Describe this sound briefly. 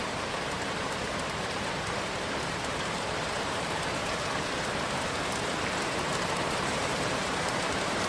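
Steady rain falling, a dense hiss of drops that grows slowly louder.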